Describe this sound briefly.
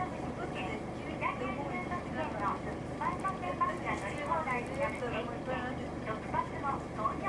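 People talking inside a 1992 Nissan Diesel U-UA440LSN city bus, over the steady hum of the bus's diesel engine idling while the bus stands at a stop.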